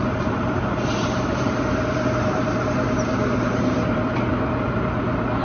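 Salon hood hair dryer running: a steady blowing noise with a constant low hum and a steady whine.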